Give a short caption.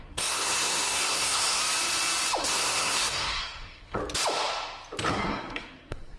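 Power ratchet running in the hub bearing's mounting bolts.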